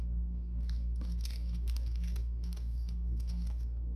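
Clear plastic photo card sleeves crinkling as sleeved cards are handled, a run of short crackles over a steady low hum.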